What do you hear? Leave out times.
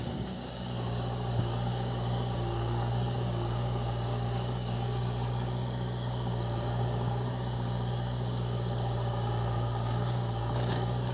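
JCB 3DX backhoe loader's diesel engine running at a steady, constant speed while the backhoe arm digs, with no clear revving.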